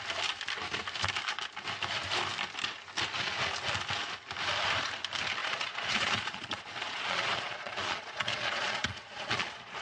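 A live striped bass being grabbed by hand and wrestled out of a plastic bucket: continuous rattling and scrabbling with many sharp knocks against the bucket.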